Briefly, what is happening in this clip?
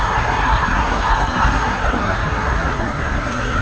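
Road traffic on a busy city avenue, cars passing now and then, heard over a steady low wind rumble on the microphone of a moving bicycle.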